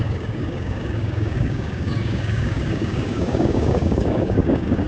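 Small motorcycle engine running steadily as it is ridden along a road, a low rumble throughout.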